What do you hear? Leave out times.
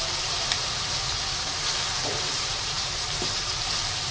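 Spice paste and hilsa steaks frying in oil in a wok, a steady sizzle.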